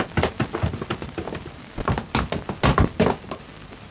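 Footsteps and thuds of people running and jumping over logs and wooden boards: a quick, irregular string of knocks, the loudest about three seconds in.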